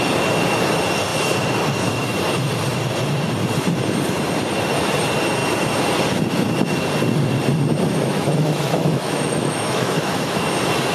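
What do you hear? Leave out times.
Jet airliner engines running: a steady noise with a high-pitched whine on top.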